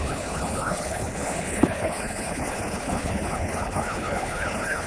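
Steady rush of water gushing out of an irrigation pipeline outlet fed from a pond, under strong pressure. Over it a bird calls short repeated notes, a few near the start and a longer run climbing slightly in pitch in the second half. A single sharp click comes a little under two seconds in.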